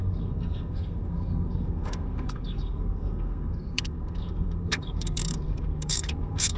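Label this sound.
screwdriver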